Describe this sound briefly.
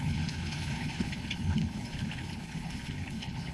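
Muffled underwater sound through a camera housing.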